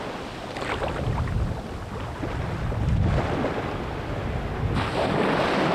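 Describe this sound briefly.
Small waves washing up onto a sandy beach.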